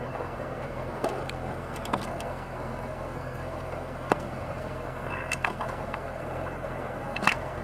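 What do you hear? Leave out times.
Boat's sterndrive engine idling steadily on a test run, its cooling water fed by a garden hose and splashing out of the outdrive onto the pavement.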